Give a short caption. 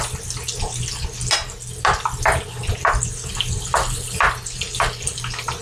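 Wooden spoon stirring and breaking up crumbled tofu in a buttered skillet.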